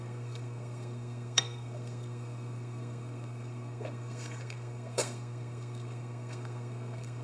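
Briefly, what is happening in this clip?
Close-up chewing and small mouth sounds of someone eating chicken wings.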